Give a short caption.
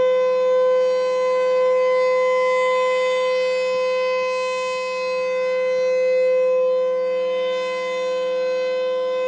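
Federal Signal Thunderbolt 1000 rotating outdoor warning siren sounding a steady single-pitch tone during a test, its loudness swelling and fading as the horn turns.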